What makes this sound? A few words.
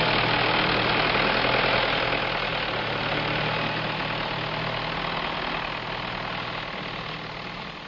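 engine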